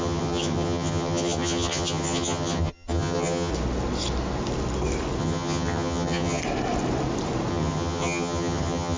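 A plastic sauce packet crinkling as it is squeezed, then wooden chopsticks tossing and mixing sauce-coated Peyang instant yakisoba noodles on a plate, with soft squishing and scattered light clicks.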